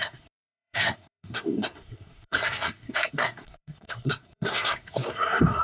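Felt-tip marker writing on paper: a run of faint, short scratchy strokes, one after another, with a soft thump near the end.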